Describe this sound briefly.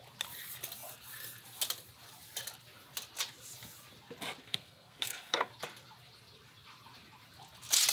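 Steel tape measure and speed square being handled on wooden boards: scattered clicks, light knocks and small metallic rattles.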